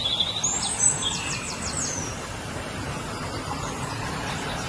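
Birds calling in plantation undergrowth: a quick trill in the first second, then a run of high, rapid notes until about two seconds in, followed by a steady outdoor hiss with insects.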